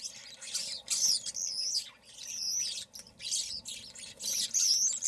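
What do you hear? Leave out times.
Common starlings calling: squeaky, wavering whistles and chatter in three bouts.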